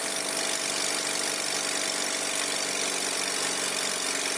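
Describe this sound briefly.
Legal Eagle ultralight's engine running steadily.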